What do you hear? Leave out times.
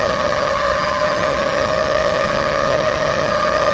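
A 250-size quadcopter's four brushless motors and propellers whining steadily in flight, heard from on board. The pitch wavers slightly up and down with throttle.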